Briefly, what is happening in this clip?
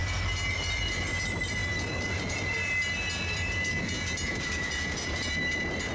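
Freight train passing over a road grade crossing: diesel locomotives rumbling by.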